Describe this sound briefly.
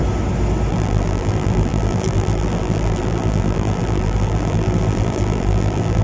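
Boat's engine running steadily, with water churning in its wake.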